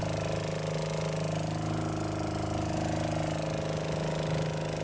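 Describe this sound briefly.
Fishing boat's engine running steadily.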